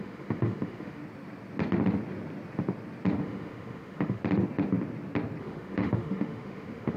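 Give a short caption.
Distant aerial fireworks display.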